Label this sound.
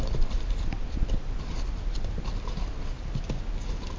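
packing paper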